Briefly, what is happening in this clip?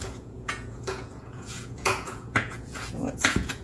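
Chef's knife cutting peeled cucumber into chunks on a bamboo cutting board.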